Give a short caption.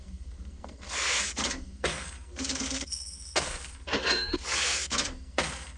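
Coins jingling and clinking in a run of short bursts, some with a brief metallic ring, over a steady low hum.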